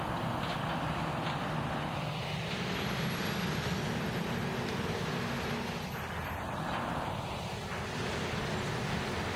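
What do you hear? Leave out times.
City street traffic: city buses and cars passing, with engines running and tyres on the road as a steady rumble. Vehicles pass close by a couple of times.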